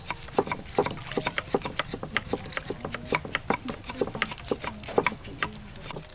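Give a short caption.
Hand food preparation: a dense, irregular run of sharp knife clicks and taps as lemongrass is sliced and shallots and turmeric are peeled.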